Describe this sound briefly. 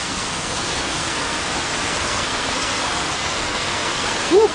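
Steady rush of a nearby waterfall, growing a little louder.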